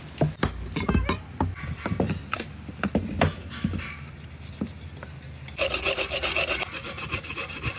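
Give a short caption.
A cleaver cutting raw cow-leg meat and bone on a wooden stump chopping block: a run of sharp chops.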